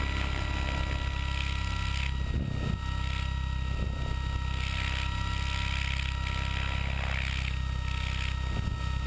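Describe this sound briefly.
Radio-controlled helicopter heard from on board, starting up.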